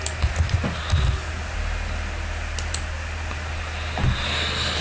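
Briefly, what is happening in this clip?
Typing on a computer keyboard: scattered, uneven keystrokes and clicks, over a steady low hum.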